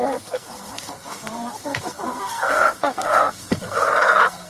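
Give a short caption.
Chickens clucking throughout.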